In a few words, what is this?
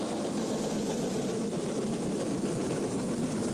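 steam train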